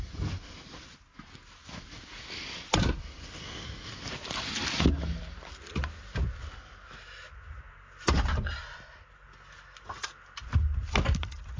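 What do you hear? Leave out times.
Split firewood being pulled from a rack and stacked into the cargo area of an SUV: irregular wooden clunks and knocks as logs strike each other and the floor.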